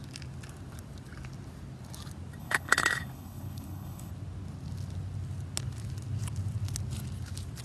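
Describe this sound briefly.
Purple slime squeezed and pressed between the hands, giving soft crackles and small clicks.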